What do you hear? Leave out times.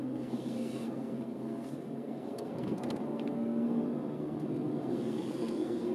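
Steady in-cabin noise of a car driving.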